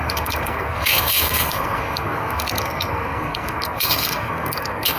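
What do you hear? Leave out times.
A clod of soil crumbling and rubbing between gloved fingers as it is broken apart: scattered soft crackles.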